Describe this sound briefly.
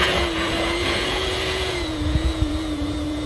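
Small electric air pump inflating a balloon.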